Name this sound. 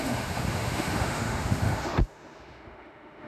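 boat at sea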